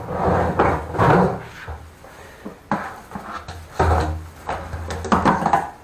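Drain-cleaning equipment and a wet-vacuum hose being handled, making irregular knocks, clatter and scraping, with a low hum under some of them.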